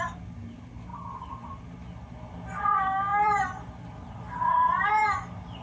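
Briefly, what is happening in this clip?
Recorded cat yowls played through a TV's speaker.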